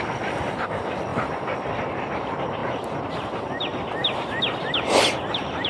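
Dogs playing together on grass, with a run of short, high, falling chirps from about four seconds in and a brief louder scuff in the middle of that run.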